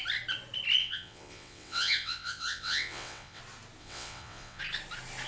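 Cockatiels calling in three quick runs of short, rising, whistle-like chirps: one at the start, one about one and a half seconds in, and one near the end.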